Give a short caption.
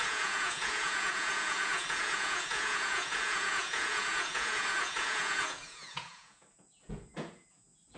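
A few thumps and a short run of high beeps.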